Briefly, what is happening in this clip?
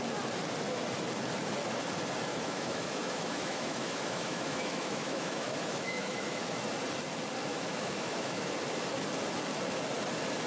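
Torrential rain pouring through a leaking train-station roof and cascading in sheets onto a flooded platform: a steady, dense rush of falling water.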